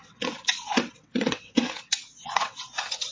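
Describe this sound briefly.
Hard ice being bitten and chewed: dense crackling crunches as the ice breaks between the teeth, in bouts with short pauses between bites.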